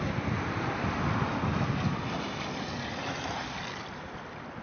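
Electric RC mono-hull speedboat running on a 3S LiPo pack, its motor and hull spray across the water mixed with wind buffeting the microphone. The sound fades toward the end as the boat comes in close.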